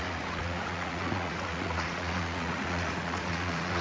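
Steady rush of water around an elephant wading through a pool, with a low steady hum and wind on the microphone underneath.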